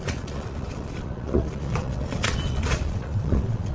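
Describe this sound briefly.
Irregular sharp clicks and taps from handling a cardboard phone box and a small cutter.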